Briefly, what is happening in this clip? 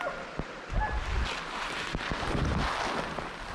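A Halden hound baying in the distance while running a fox track.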